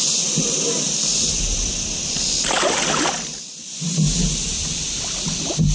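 Water sloshing and splashing around a kayak, with one louder splash about two and a half seconds in and two dull knocks later on, over a steady high-pitched hiss.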